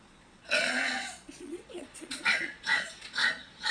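A girl's long, loud burp beginning less than a second in, followed by several shorter vocal bursts.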